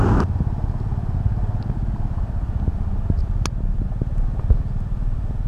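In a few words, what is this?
car splash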